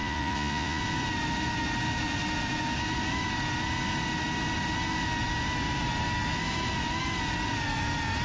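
FPV quadcopter's brushless motors and propellers whining steadily, pitch wavering slightly with throttle, as heard from the GoPro mounted on the drone.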